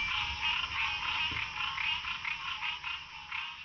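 A chorus of calling animals, a dense trilling that pulses about six times a second, with a short click at the start; it fades out at the very end.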